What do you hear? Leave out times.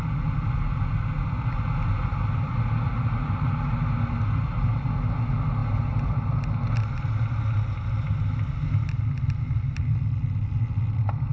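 Loud, steady wind rumble over the microphone of a camera riding on a road bike descending at speed, mixed with the rush of tyres on asphalt.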